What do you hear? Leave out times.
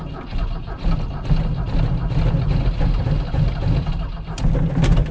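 The carbureted 2.3-litre B23A four-cylinder engine of a 1986 Volvo 245 starting and running on a cold winter start.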